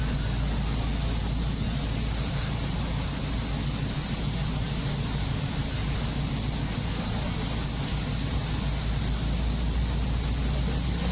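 Steady cabin noise of a car driving on a rain-soaked highway in heavy rain: a deep, even rumble with the hiss of wet road and rain on the car.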